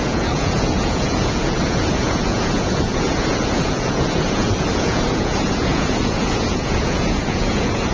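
Muddy river in flood rushing and churning through its channel in standing waves: a steady, loud rush of water.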